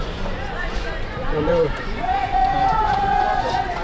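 People talking near the stall over a steady background of street noise.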